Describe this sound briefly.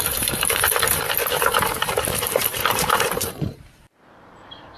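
Soil being shaken through a wooden-framed garden sieve, with grit and small stones rattling and crackling on the mesh.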